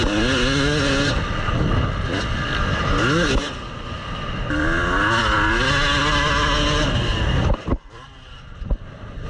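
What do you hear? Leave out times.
Yamaha motocross bike's engine heard from on board, revving up and falling off again and again as the rider works the throttle and gears.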